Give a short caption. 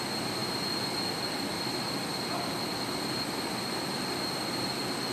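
Screw compressors of water-cooled chillers running: a steady, loud machine noise with a constant high-pitched whine over a low hum.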